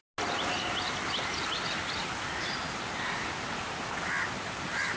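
Small birds chirping in quick, repeated short notes, with a few louder, harsher calls about four and five seconds in, over a faint low rumble from the receding diesel-hauled train. The sound drops out for a split second just after the start.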